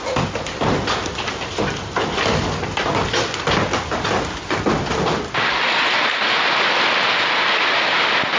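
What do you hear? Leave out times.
Hailstorm.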